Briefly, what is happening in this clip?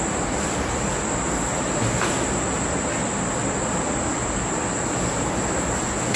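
A steady high-pitched whine over constant background hiss.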